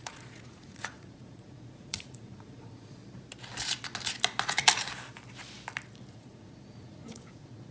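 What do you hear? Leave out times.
A metal spoon scraping and clinking against an aluminium foil pie tin while scooping out pot pie filling through the crust.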